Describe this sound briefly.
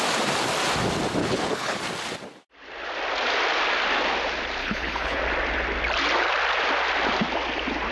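Wind buffeting the microphone and sea wash from a yacht moving under sail, a steady rushing noise.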